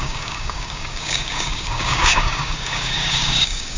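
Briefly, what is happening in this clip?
Rustling and crackling of a plastic bag and a mesh net bag being handled by gloved hands, with many small clicks, over a steady low rumble on the microphone.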